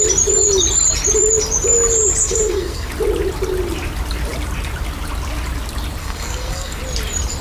Soundscapes > Nature
A recording of water flowing through a stream in a residential area.
ambience, car, Field, flowing, recording, residential, stream, traffic, water